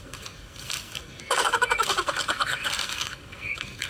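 A man's brief, pulsing, stifled laugh starting about one and a half seconds in and lasting about two seconds, with a few small clicks and rustles around it.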